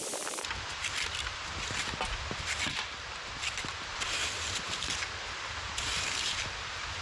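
Plastic snow shovel scraping and scooping snow down to the ground, with footsteps crunching in the snow. A few sharp knocks from the blade striking the ground, the loudest about two and a half seconds in.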